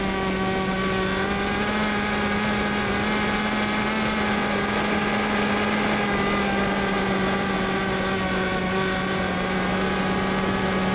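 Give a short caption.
Harbor Freight Yellow Bee RC plane's motor and propeller running steadily in flight, heard from on board. Its pitch steps a little up and down a few times, over a steady hiss.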